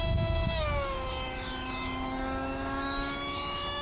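Motor and propeller of a small foam RC model YF-23 jet whining in flight. The pitch falls over the first second and a half and then holds steady. A few low bumps on the microphone come under a second in.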